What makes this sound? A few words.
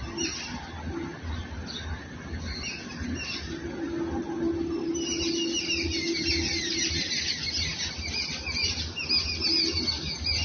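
birds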